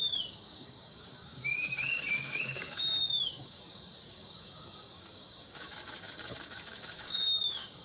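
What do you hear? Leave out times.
Long-billed wren babbler singing.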